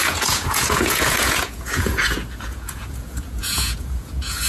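Marker writing on a paper page: a run of short scratchy strokes, loudest in the first second and a half, then fainter.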